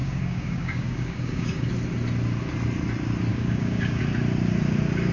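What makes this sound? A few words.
engine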